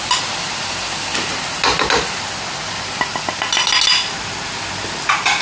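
A cooking utensil stirring and clinking against a wok while blended shallot, garlic and ground spice paste sizzles faintly in oil. The clicks come singly and in pairs, with a quick run of clinks a little past the middle.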